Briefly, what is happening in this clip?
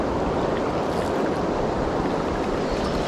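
Steady rush of flowing river current.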